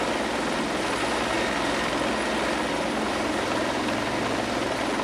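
Helicopter hovering low overhead, its rotor and turbine engine running steadily with a fast, even rotor beat.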